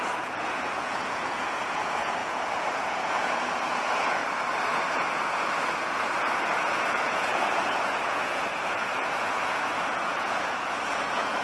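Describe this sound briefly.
Steady city traffic noise, a continuous hiss and rumble of cars passing on wet streets.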